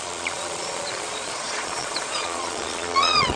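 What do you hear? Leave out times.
Banded stilts calling.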